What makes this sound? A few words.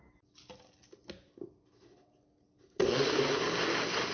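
blender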